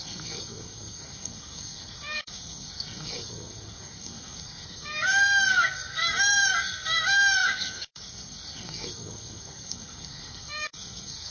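Indian peafowl (peacock) giving three loud calls in quick succession about halfway in, each call rising then falling in pitch, over a steady background hiss.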